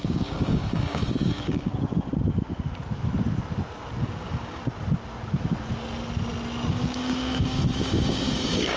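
Wind buffeting the microphone, with an Align T-Rex 700E electric RC helicopter flying in the distance: a faint steady whine comes in about halfway through, then a louder rush of rotor noise near the end.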